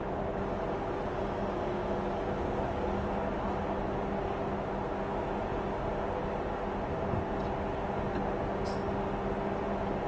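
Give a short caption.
Ship's machinery running with a steady, even drone and a constant low hum.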